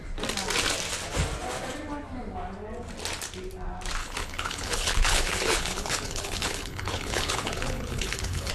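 Foil trading-card pack wrappers crinkling as they are torn open and handled. The crinkling comes in two spells with a short lull about two and a half to three and a half seconds in.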